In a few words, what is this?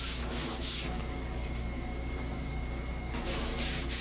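paper scratching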